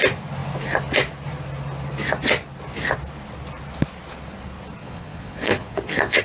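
A dozen or so sharp metallic clicks and taps at irregular spacing, some close together in pairs, from hemostats working inside a Mikuni carburetor to set a pin down into its hole.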